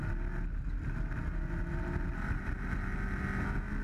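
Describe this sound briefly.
1991 Honda CRX rally car's twin-cam ZC four-cylinder engine running hard at speed, with rushing gravel road noise underneath.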